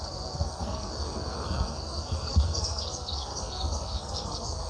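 A steady high chorus of crickets in a summer field, with a bird's run of quick high chirps in the middle. A low rumble runs under it, with one soft thump about two and a half seconds in.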